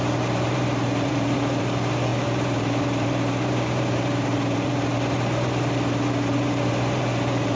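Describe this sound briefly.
Arbos 125 combine harvester's Perkins six-cylinder diesel engine running steadily at working speed while its unloading auger pours wheat into a trailer.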